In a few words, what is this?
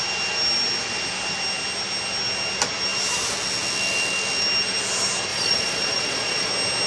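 leaf blower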